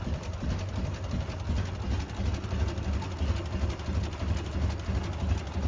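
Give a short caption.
Rumley OilPull 16-30 H two-cylinder kerosene tractor engine running with a rapid, even firing beat, on its first run after the magneto was retimed.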